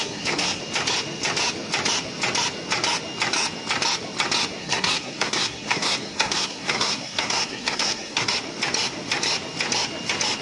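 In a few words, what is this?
bag-making machine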